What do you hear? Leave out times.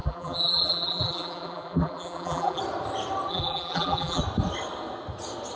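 Basketball dribbled on a hardwood gym floor: irregular bounces.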